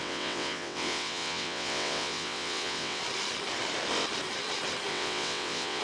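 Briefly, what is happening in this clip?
Electric hand mixer whipping egg yolks with sugar in a glass bowl.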